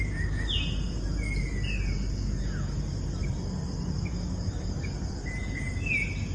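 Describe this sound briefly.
Twilight insect chorus: crickets and other insects keep up a steady high-pitched drone.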